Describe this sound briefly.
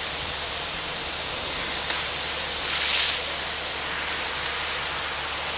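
Steady hiss and rush of compressed air blowing water and mud up out of a borewell during air-compressor cleaning, with a steady low hum underneath.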